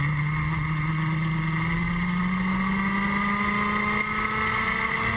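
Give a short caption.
Junior Rotax kart's single-cylinder two-stroke engine at racing speed, heard from on board: the note climbs steadily on the straights and drops sharply under braking into the corners, several times over.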